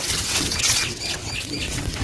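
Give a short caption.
Puppies eating soft rice from a plastic bowl: wet chewing and lip-smacking clicks.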